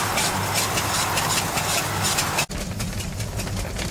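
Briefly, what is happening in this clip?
Veteran Cadillac's engine running steadily as the car drives along, heard from on board, its tone changing abruptly at several cuts between clips.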